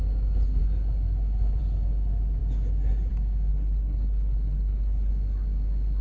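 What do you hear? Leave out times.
Steady low rumble of a CRRC Qingdao Sifang-built MTR Q-Train metro car running along the Kwun Tong line, heard from inside the passenger car, with a faint steady high whine above it.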